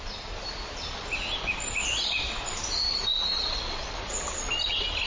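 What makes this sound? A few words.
birds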